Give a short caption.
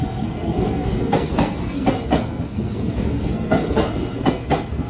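A 12-car JR West 225 series electric train accelerating past at close range, with a continuous wheel-and-rail rumble.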